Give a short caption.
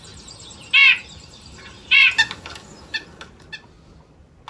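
White-breasted nuthatch calling.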